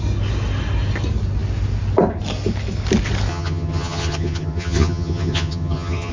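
Light handling noises as a rubber seal ring is worked onto a diesel cylinder liner, with one sharp knock a little over one and a half seconds in and a few softer clicks after it, over a steady low hum.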